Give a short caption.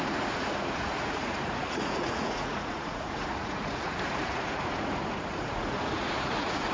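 Small sea waves washing in over shallow water and breaking on the beach.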